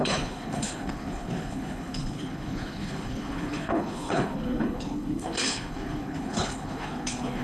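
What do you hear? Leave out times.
Tableware clinking and knocking during a meal: chopsticks tapping ceramic bowls and plates. The short, sharp clinks come irregularly, a few at a time.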